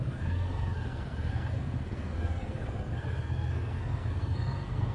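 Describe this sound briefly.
Hero Hunk motorcycle's 150 cc single-cylinder engine pulling away and picking up speed.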